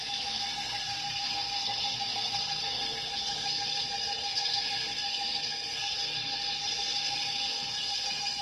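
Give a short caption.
CNC wheel lathe cutting the face of a spinning alloy wheel. The tool on the metal makes a steady, high-pitched squealing whine that holds several pitches, over the even noise of the machine running.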